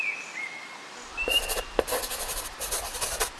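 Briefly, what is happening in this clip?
A few faint bird chirps.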